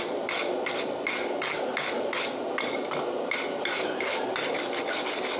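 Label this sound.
wire brush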